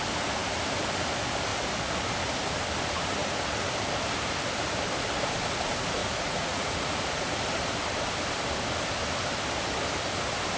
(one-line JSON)
{"title": "Guanyin Waterfall, Puli Township - waterfall and stream", "date": "2016-12-13 14:18:00", "description": "waterfalls, stream\nZoom H2n MS+ XY", "latitude": "23.99", "longitude": "121.04", "altitude": "686", "timezone": "GMT+1"}